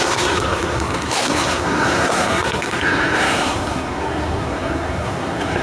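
Footsteps crunching through dry leaf litter, about one step a second, falling quiet about halfway through.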